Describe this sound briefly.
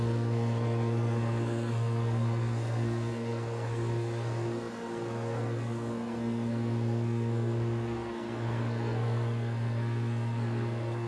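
Spear and Jackson 40V cordless rotary lawnmower running and cutting grass.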